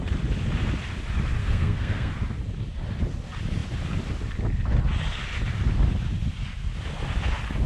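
Wind buffeting a GoPro's microphone during a ski descent, a constant low rumble, with skis hissing over the snow in swells about every second or two as the turns link.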